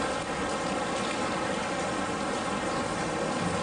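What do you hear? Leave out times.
Steady artificial rain falling and dripping onto metal and into standing water.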